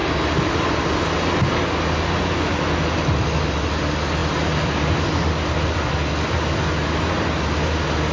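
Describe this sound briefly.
Large tracked excavator's diesel engine running steadily with a deep drone.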